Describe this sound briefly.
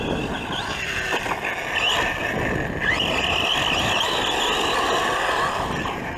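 Losi Lasernut U4 RC truck's brushless electric motor whining as the truck drives over dirt, its pitch rising with each burst of throttle.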